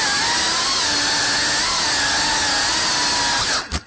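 FPV quadcopter's brushless motors whining loudly, heard through the onboard camera, the pitch wavering up and down with throttle. Near the end the whine drops out sharply for about half a second, stuttering a few times.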